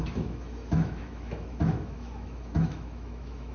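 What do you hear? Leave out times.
Someone banging on a door.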